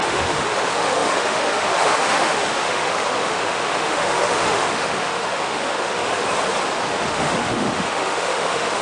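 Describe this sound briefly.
Fast-moving water of a tsunami surge rushing through a lagoon.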